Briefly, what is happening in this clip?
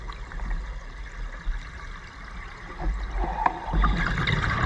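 Scuba diver's regulator breathing underwater.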